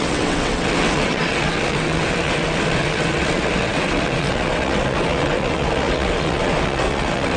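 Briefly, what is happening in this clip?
Steady rumble of a regional jet's engines on a wet runway, mixed with heavy rain.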